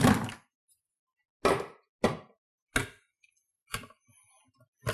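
Hard plastic clunks and knocks from a food processor's lid being unlocked, lifted off and set down: a short rattle at the start, then about five separate sharp knocks.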